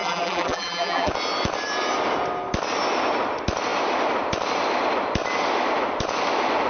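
A 9mm Glock 19 Gen 5 pistol fired in a steady string of shots, about one to two a second, with steel targets clanging and ringing after hits.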